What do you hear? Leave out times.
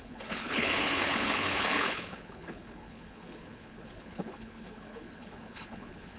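Wooden boards and nails are handled on a workbench, with scattered light clicks and taps.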